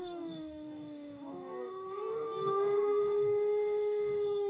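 Gray wolf howling. One long howl slides slowly down in pitch, and about a second and a half in a second howl rises over it, then holds steady and louder until it stops just before the end.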